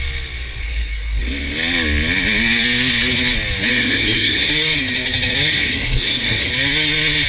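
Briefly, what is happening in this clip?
Honda CR250 two-stroke dirt bike engine revving up and down continuously while being ridden over a rough dirt trail, with wind rumble on the microphone coming and going.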